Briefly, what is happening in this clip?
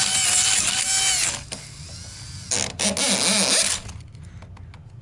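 Electric power tool motor running under load, its whine dipping in pitch as it bites.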